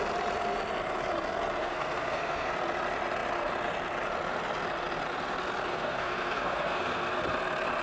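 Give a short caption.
WPL C24 RC truck's electric drive motor and gearbox whining at a fairly steady pitch while it drives.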